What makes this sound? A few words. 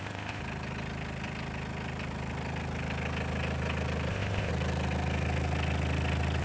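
truck engine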